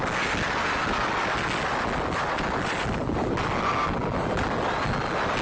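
Concert crowd screaming loudly and continuously, overloading a phone's microphone so that it comes through as a steady, distorted rush of noise.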